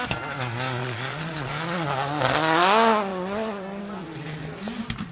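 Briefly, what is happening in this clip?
Audi S1 RX rallycross car's turbocharged four-cylinder engine at full race revs, its pitch rising and falling several times as the throttle is worked through a gravel corner.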